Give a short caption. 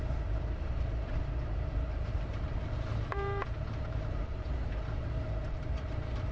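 Diesel locomotive, a Vossloh G 1206, running along the line with a steady low rumble.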